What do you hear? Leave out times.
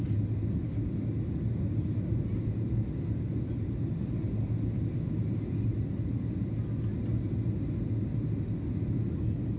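Steady low cabin noise of a Boeing 737-800 on final approach: engines and airflow heard from a window seat.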